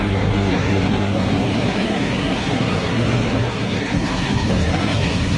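Mini combine harvester running off a Mahindra Arjun 605 diesel tractor: a loud, steady rush of threshing machinery, belts and pulleys, over the tractor engine's drone.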